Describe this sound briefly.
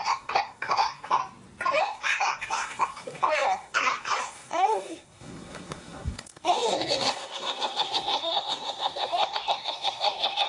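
Baby laughing hard, belly laughs in long runs of rapid pulses.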